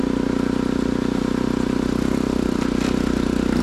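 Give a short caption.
Motorcycle engine running steadily while riding.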